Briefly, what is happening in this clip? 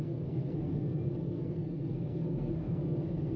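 Steady, loud rumble and rush of air heard from inside a minivan's cabin, with a faint hum.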